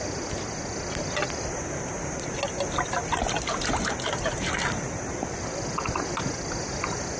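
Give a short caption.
Water poured from a plastic bottle into a metal pot, with irregular splashing and glugging, and plastic bottle clicks.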